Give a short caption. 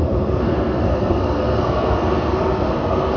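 Aircraft engine noise in two parts.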